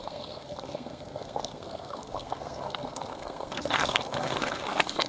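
A pan of ghugni (dried yellow pea curry) bubbling on the boil, with a spatula stirring through it about three and a half seconds in, louder for about a second.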